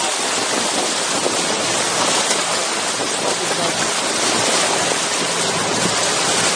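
Steady rush of wind and water from a motorboat running under way, with the outboard motor's faint steady hum underneath.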